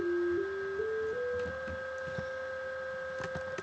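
Pure sine-wave tone from a Max/MSP cycle~ oscillator, played note by note from a MIDI keyboard. It steps up a scale, then holds on C (about 523 Hz) for about two seconds and cuts off just before the end.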